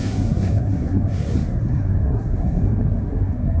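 Steady low background rumble, with faint rustling over the first second or so.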